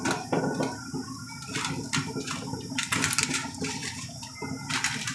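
Pot of mung bean soup bubbling on the stove, with irregular small pops of bursting bubbles.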